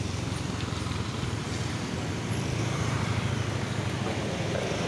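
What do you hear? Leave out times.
Diesel trucks passing close by, their engines running steadily with traffic noise around them.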